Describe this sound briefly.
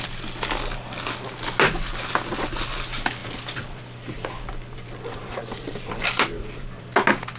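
Cardboard card box being opened and handled: crinkling and tearing as its seal is pulled, with scattered sharp taps and clicks as the lid, foam insert and cards are moved.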